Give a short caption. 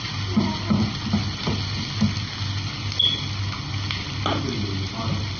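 Chicken pieces, capsicum, carrot and onion sizzling in a nonstick frying pan as they are stir-fried with a wooden spatula: a steady sizzle with scattered light knocks of the spatula against the pan.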